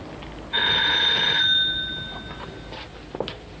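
Electric doorbell ringing once for about a second, then dying away.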